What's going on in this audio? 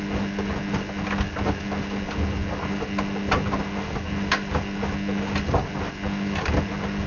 Sound effects > Other mechanisms, engines, machines
Washing machine, close perpective, with a coin inside.